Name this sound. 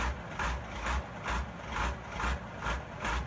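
tractor engine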